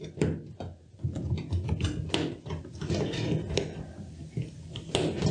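Rubber door seal of a Siemens front-loading washing machine being pulled and pressed by hand into the rim of the front panel: irregular rubbing and handling noise with a few sharp knocks and clicks against the machine's front.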